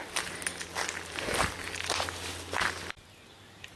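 Footsteps crunching lightly and irregularly on a gravel path. They stop abruptly about three seconds in.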